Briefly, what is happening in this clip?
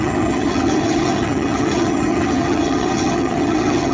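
Steady drone of a dental lab dust-extraction work box running while a milled zirconia restoration is trimmed with a bur in a handpiece, with a few faint clicks.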